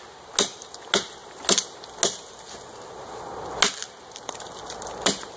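A short 19-inch-handled axe with a fairly heavy head chopping into a log: seven sharp strikes into the wood, the first five in quick succession about two a second, then two more spaced about a second and a half apart.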